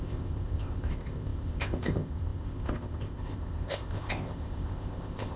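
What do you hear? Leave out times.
A small boat's outboard motor running steadily at low speed.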